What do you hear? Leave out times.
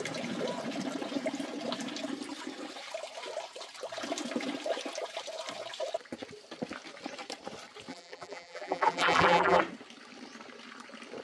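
A heavy wooden log dropped from the shoulder onto a pile of logs.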